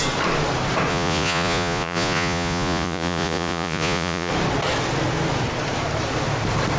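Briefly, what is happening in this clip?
Metal tongs clicking and knocking against a grill rack and a wooden cutting board while a large fried scallion pancake is lifted, folded and prodded, with irregular sharp clacks over a low steady hum.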